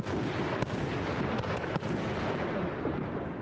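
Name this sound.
fireworks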